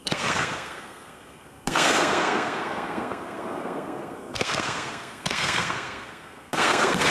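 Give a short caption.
Consumer aerial fireworks going off.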